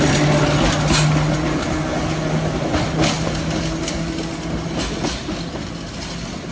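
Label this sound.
electric train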